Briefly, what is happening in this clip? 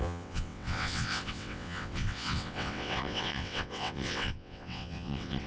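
Handling noise from a handheld camera being carried and set down on a hardwood floor: a run of knocks, clicks and scrapes.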